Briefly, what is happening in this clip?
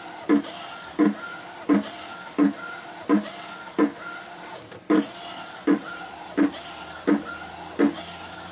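Direct-to-garment inkjet printer printing on a white T-shirt.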